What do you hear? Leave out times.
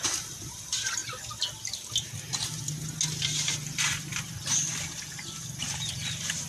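Pot of pork sinigang broth simmering and bubbling over a crackling wood fire, with scattered pops and clicks. There are bursts of rustling as handfuls of leafy greens are pressed down into the pot.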